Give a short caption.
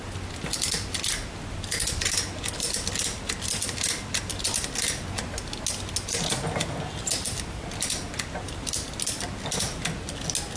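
Ratchet tie-down strap being cranked by hand, its pawl clicking in quick, irregular runs as the strap tightens and takes the weight of a motorcycle's front end.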